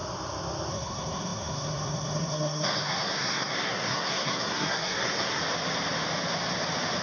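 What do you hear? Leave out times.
Limited express Shimanto diesel multiple unit pulling out of the station.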